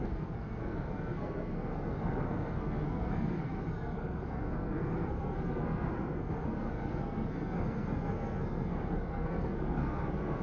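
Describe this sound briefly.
Steady low rumble of a boat under way, its motor and rushing water running continuously with slow swells in loudness.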